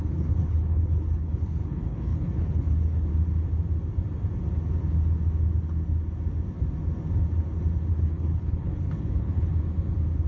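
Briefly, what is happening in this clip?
Airbus A320 cabin noise during the climb after take-off: the engines and the rushing air give a steady, loud low rumble through the fuselage, with faint steady tones above it.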